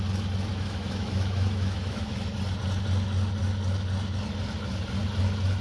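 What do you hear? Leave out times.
Dassault MD312 Flamant's two SNECMA 12S inverted V12 piston engines running steadily at low power: an even, low drone that stays level with no revving.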